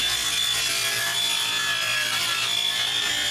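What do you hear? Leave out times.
Table saw ripping a strip of wood.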